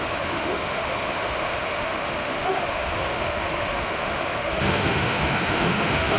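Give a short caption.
Steady rush of a waterfall, falling water pouring down a rock cliff.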